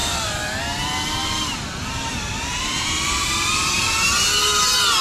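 Brushless motors and propellers of a GEPRC CineLog35 FPV cinewhoop drone whining in flight, several pitches rising and falling together as the throttle changes.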